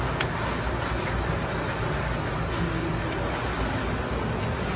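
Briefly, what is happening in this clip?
Steady workshop background noise, a low rumble with hiss.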